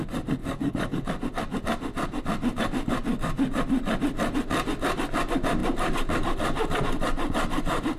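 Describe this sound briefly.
Japanese pull saw with a 240 mm pipe-saw blade cutting through wood in quick, steady strokes.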